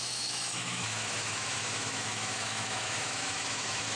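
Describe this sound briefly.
Belt grinder running, its abrasive belt grinding the steel of a knife blade: a steady hiss over the motor's low hum.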